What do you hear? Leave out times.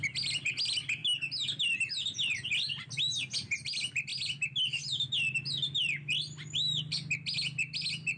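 Greater green leafbird (cucak ijo) and oriental magpie-robin (kacer) singing back and forth: long runs of fast, sweeping whistled and chattering notes, broken by short pauses a few times.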